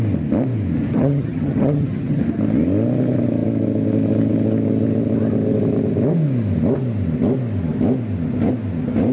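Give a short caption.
Kawasaki racing superbike engine running at a steady idle, with repeated rising and falling revs from throttle blips and from other race bikes revving and changing gear.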